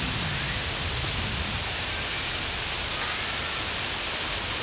Lazaretto, italian-slowenian border - wind in trees, afternoon ambience
afternoon at the border between Slovenia and Italy, near Lazaretto. Not much happens.
(SD702, Audio Technica BP4025)
6 September 2013, ~14:00